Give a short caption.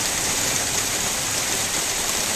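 Heavy rain falling steadily in a thunderstorm, slowly growing louder.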